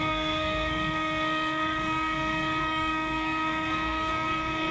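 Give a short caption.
Hawk Sky RC plane's electric motor and propeller running at a steady high-pitched whine, with wind rushing over the wing-mounted camera.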